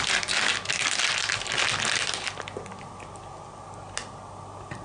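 A plastic freezer bag holding marinated steaks crinkling as it is handled. The crinkling stops about two and a half seconds in, and one sharp click follows near the end.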